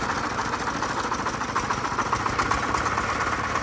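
30-horsepower single-cylinder diesel engine of a công nông farm truck, running at a steady speed with an even, rapid knocking beat during an engine test.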